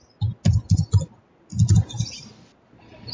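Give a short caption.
Keystrokes on a computer keyboard as a password is typed: irregular taps with a dull thud to each, bunched in quick runs.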